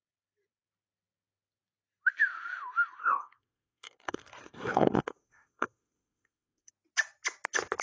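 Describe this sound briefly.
Alexandrine parakeet giving short whistled calls and chirps, some falling and some warbling in pitch, separated by quick runs of sharp clicks.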